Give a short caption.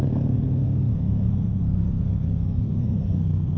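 A motor vehicle's engine runs steadily and loudly, its pitch rising and falling several times as it revs up and eases off.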